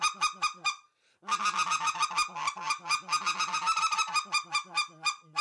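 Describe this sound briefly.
Wooden specklebelly goose call blown in a clear-air "machine gun cluck".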